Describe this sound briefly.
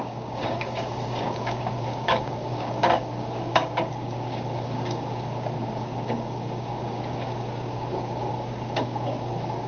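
Fish cake balls frying in a deep pot of oil with a steady sizzle, while metal tongs and a strainer clink and scrape against stainless steel trays and the fryer rim.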